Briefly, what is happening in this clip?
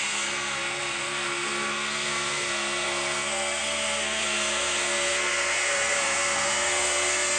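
Pickup truck engines at full throttle in a truck pull, held at high steady revs while dragging a weighted pulling sled.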